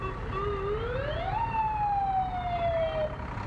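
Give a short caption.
Fire truck siren giving one short wail.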